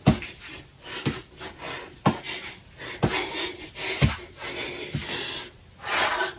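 Footfalls of a person marching in place with knee lifts, a dull thump about once a second, with soft noise between the steps.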